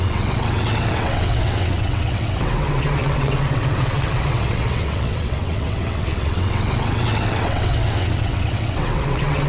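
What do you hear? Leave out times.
Komatsu D31 bulldozer's diesel engine running under load as it pushes soil.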